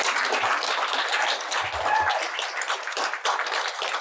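Audience applauding, many hands clapping, the applause gradually thinning out and dying away near the end.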